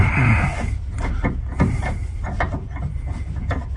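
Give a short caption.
Folding screw-on tow hook being unscrewed by hand from the threaded tow socket in a car's front bumper: a run of irregular small metallic clicks and rubbing as the threads and hook parts turn.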